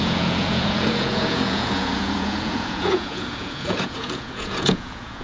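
A motor vehicle's engine hums steadily and fades away about halfway through. Three sharp clicks follow, about three, four and five seconds in, as the trim and blade are handled.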